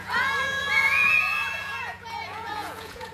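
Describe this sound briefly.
A group of young people shouting and cheering excitedly, many high voices overlapping.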